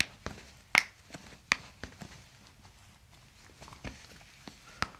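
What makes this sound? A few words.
chiropractic adjustment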